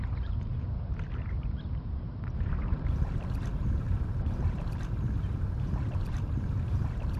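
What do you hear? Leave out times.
Double-bladed paddle dipping and splashing in the water beside an inflatable kayak, in scattered short splashes over a steady low rumble of wind on the microphone.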